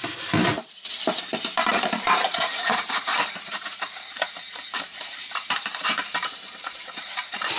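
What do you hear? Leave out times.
Metal scourer scrubbing burnt-on grease off a ceramic oven dish with cleaning paste, in quick repeated strokes.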